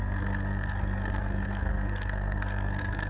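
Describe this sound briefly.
Gyroplane engine and propeller running steadily as the aircraft rolls along the runway, a low engine drone under a steady high whine.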